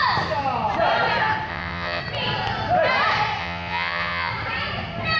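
Many children's voices calling out and chattering at once, high-pitched and overlapping, echoing in a large hall.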